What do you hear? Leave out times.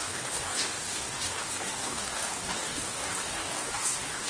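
Steady rain: an even hiss with many scattered sharp drop ticks, unchanging in level.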